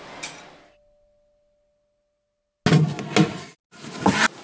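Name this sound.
washing machine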